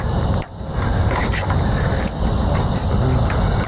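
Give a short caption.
Light metallic clicks and taps of a screwdriver working at the snap ring on a pickup's lower ball joint, over a steady high chirring of insects.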